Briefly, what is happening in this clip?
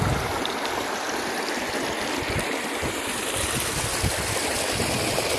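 River water rushing and splashing over sandstone rock ledges and small cascades: a steady, even rush.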